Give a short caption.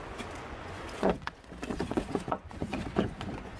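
Split firewood being stacked by hand on a wooden shelf.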